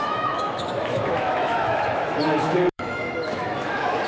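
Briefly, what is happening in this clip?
Arena sound of a basketball game in progress: crowd voices throughout, with a basketball dribbling on the hardwood court.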